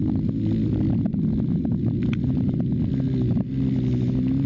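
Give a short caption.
Engine of an off-road vehicle running loud and steady as it rides across sand, its note dipping in pitch and climbing back a few times with throttle changes.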